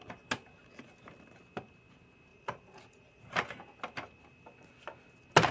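Scattered plastic clicks and knocks as the blower housing cover of a Sanitaire commercial upright vacuum is worked loose by hand, with the loudest knock near the end as the cover comes free of the fan.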